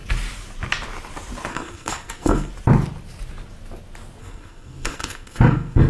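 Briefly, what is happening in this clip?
Tarot cards being gathered off a tabletop and handled.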